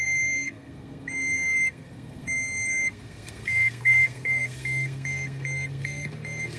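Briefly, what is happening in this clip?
2007 Toyota FJ Cruiser's seat belt reminder chime going off while the vehicle is moving with the belt unbuckled.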